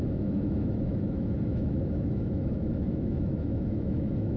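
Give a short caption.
Cabin noise of a Boeing 777-200 taxiing: the steady low rumble of the idling engines and the rolling landing gear.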